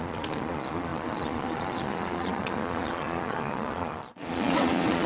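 Steady outdoor traffic noise, with a few faint clicks. About three and a half seconds in it cuts sharply to indoor room noise with a steady hum.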